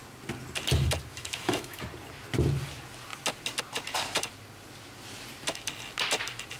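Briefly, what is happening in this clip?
Handling noise of a suede-and-mesh sneaker being turned over and pressed in the hands: scattered clicks and rubbing.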